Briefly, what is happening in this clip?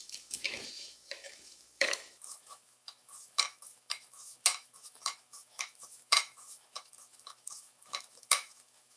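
Rice-flour dough being kneaded by hand in a metal bowl.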